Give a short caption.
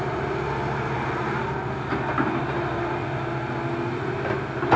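Komatsu PC130 hydraulic excavator's diesel engine running steadily as it digs dirt and rock, with several sharp clanks and knocks from the bucket and rocks.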